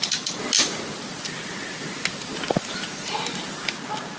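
Four or five sharp clicks in the first second, then a few faint ticks: a bolt and ground-wire terminal being handled and fitted by hand on an outboard motor's power pack.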